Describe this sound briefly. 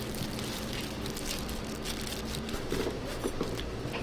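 Kitchen prep sounds over a steady low hum: scattered clatter and knocks of handling.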